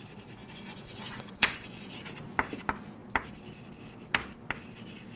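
Chalk tapping and scraping on a chalkboard during writing: about six short, sharp clicks from about one and a half seconds in, over a faint room hiss.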